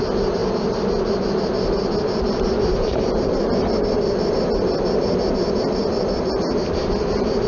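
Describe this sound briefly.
Honeybee colony humming steadily from the open hive, with bees on the exposed frames. A steady high-pitched insect trill runs in the background.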